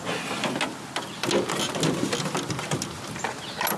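Scattered light clicks and knocks, with sharper ones about one and a half seconds in, at two seconds and a loud one near the end.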